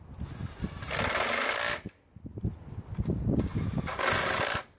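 Cordless power driver running in two short bursts, about a second and then half a second long, a rapid buzzing rattle as it works screws on the side of a snowblower engine.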